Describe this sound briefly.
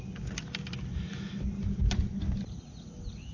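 Birds chirping in many quick falling notes over a steady high-pitched drone.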